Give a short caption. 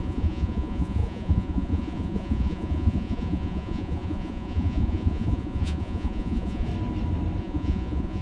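Steady running noise of a passenger train at speed, heard from the driver's cab: a low rumble of wheels on rail with a faint steady whine held above it.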